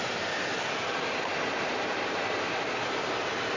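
Steady background hiss with no clear source, with one faint click about one and a half seconds in.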